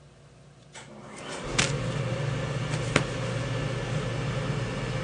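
Steady low hum of background noise that fades in about a second in, after a near-silent start. Two light knocks sound over it, as from record album jackets being handled and set down.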